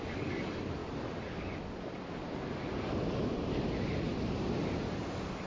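Ocean surf breaking and washing up the shore, with wind buffeting the microphone. A wave breaks and the wash swells loudest about two and a half to four and a half seconds in.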